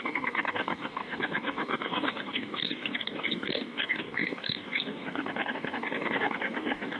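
Barn owl moving about in its tree-cavity nest: a fast run of soft clicks, with a few louder knocks and scrapes between about two and a half and four and a half seconds in as the bird climbs to the entrance and out.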